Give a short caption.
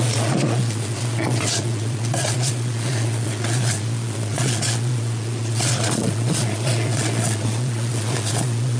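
Trading cards being handled and slid one by one through the hands.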